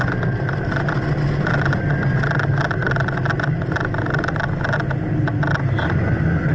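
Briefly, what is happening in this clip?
A car driving at road speed: a steady engine drone under tyre and wind noise, with wind buffeting the outside microphone.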